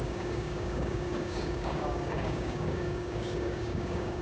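R62A subway car running on the rails: a steady low rumble under a constant hum, with scattered clicks and clacks.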